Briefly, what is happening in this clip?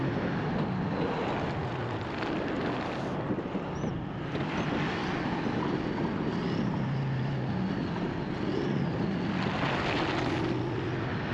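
Semi truck's diesel engine idling.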